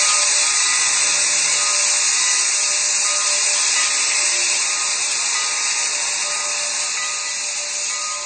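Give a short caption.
Steam locomotive No. 89, a 2-6-0, hissing loudly as it blows steam from its open cylinder cocks while starting away.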